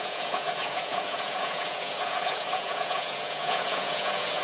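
Marine aquarium sump running: a steady rush of circulating water with a constant hum from the pump equipment.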